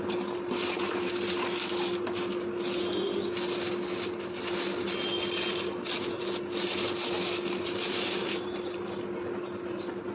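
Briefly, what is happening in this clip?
Plastic wrapping crinkling and rustling in several stretches as small figurines are unwrapped by hand, with sharp clicks as they are handled and set down. A steady low hum runs underneath.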